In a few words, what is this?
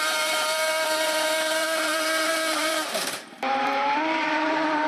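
mower engine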